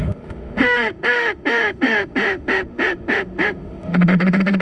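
A series of about eight loud, evenly spaced duck quacks, each falling in pitch. From about four seconds in, a steady fast rattle over a low hum takes over.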